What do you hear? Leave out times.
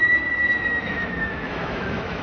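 Boeing 767-300 freighter's twin jet engines on arrival, passing close by.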